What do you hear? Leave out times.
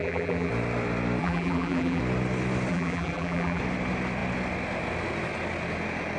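An Airbus A320's twin IAE V2500 jet engines at takeoff power on the departure run, a loud steady jet noise.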